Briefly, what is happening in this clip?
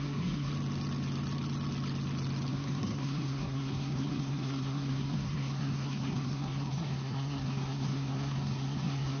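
Supercharged 283-cubic-inch small-block Chevy in an AA altered drag car, running on pump gas, idling loudly and steadily.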